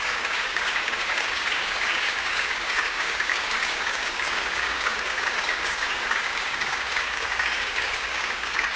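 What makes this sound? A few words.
audience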